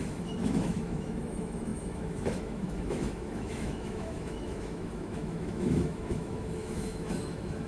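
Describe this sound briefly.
Passenger express train running on the rails, heard from aboard.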